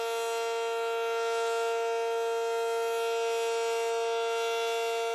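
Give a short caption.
ACA Cyclone 120 electromechanical outdoor warning siren sounding a loud, steady tone at full pitch.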